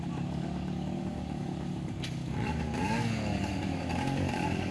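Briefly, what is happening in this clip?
Small youth Kawasaki ATV engine running as it is ridden.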